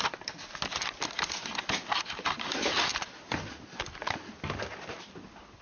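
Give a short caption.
Clattering and rustling of stiff cardboard and workbench clutter as a hand-built cardboard model plane is picked up and carried.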